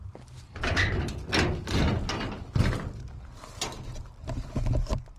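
Metal mesh gate of a chicken run rattling and knocking as it is handled: a run of irregular clanks and rattles.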